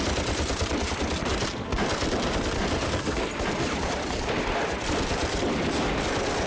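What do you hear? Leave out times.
Battle gunfire: a dense, unbroken fusillade of many guns firing at once.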